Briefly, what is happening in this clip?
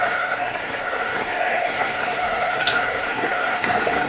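Semi-automatic folder gluer for corrugated cartons running: a steady machine whine with a held tone over a mechanical hum, broken by scattered short knocks.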